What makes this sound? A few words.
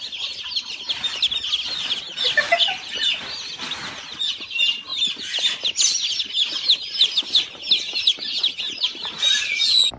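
chicks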